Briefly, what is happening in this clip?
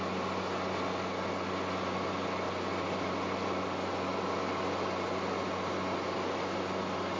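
Single-engine light airplane's piston engine and propeller running steadily in cruise, heard from inside the cockpit as an unchanging low hum with its overtones over a constant rush.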